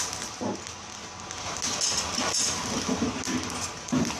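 Light clinks of metal tongs and utensils against a wire grill rack, with two sharper clinks about two seconds in and a dull knock near the end, over a steady hiss.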